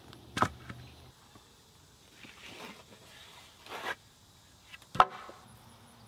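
Wooden form boards being knocked and pried off the edge of a fresh concrete slab with a hammer: several sharp wooden knocks and clunks, the loudest near the end.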